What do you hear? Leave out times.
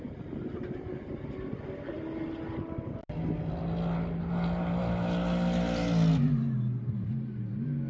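Race car engines going by on the circuit.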